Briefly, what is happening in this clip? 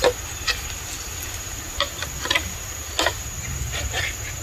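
Wooden forestock and metal parts of a Daisy BB rifle being handled and fitted back together: a brief scraping rustle.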